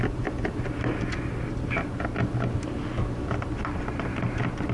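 Light, irregular clicks and taps of a small screwdriver and screws as two screws are taken out of a laptop's bottom cover.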